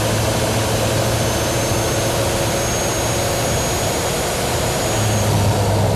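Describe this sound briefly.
LML Duramax 6.6 L V8 turbo diesel with a Stealth 64 turbocharger running, a high, steady turbo whistle over the engine.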